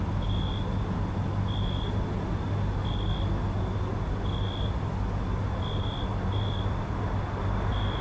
Ulupınar Mahallesi, Çıralı Yolu, Kemer/Antalya, Turkey - Nighttime
Aylak Yaşam Camp, night time sounds: owl, people, cars, dogs